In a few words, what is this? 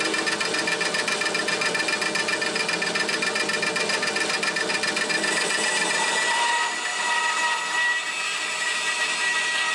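bandsaw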